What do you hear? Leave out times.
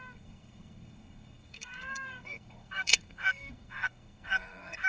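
Canada geese honking: two drawn-out honks.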